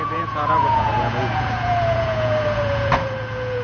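Fire engine siren winding down: one tone rises briefly, then falls slowly and steadily in pitch. Faint voices can be heard under it at the start, and there is a single sharp click about three seconds in.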